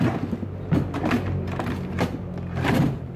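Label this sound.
rooster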